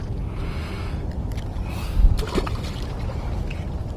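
Steady low rumble of wind and water at the rocky shoreline, with a short hiss about a second in and a single low thump a little past two seconds.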